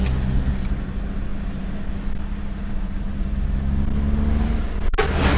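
Toyota Innova's 2KD diesel engine running at a steady pace while driving, heard as a steady low drone through its new full-system aftermarket exhaust with resonator. A short loud rush of noise cuts in near the end.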